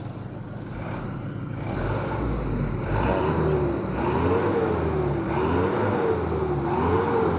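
Mitsubishi Canter 110 PS diesel engine heard at the tailpipe, running steadily at first, then revved up and down about three times from around two and a half seconds in. It is being free-revved to check the exhaust smoke.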